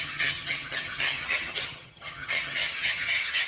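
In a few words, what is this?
dog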